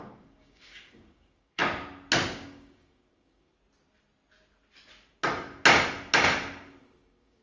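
Hard knocks on a window frame while a window is forced open: a couple of lighter knocks, then two heavy bangs about half a second apart, and three more a few seconds later, each ringing out briefly.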